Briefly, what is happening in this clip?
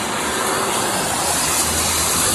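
Garbage truck's diesel engine running under load as the truck pulls away and approaches, growing steadily louder until it passes, over the steady hiss of tyres on a wet road.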